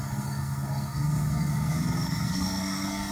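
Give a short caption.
Distant Quad City Challenger ultralight aircraft engine running steadily.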